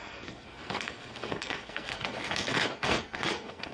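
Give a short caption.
Brown paper takeout bag rustling and crinkling as it is handled and opened.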